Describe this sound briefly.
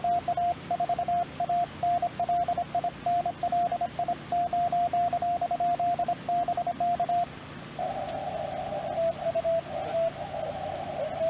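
Morse code (CW) from an amateur radio transceiver: one steady mid-pitched tone keyed on and off in rapid dots and dashes over radio static.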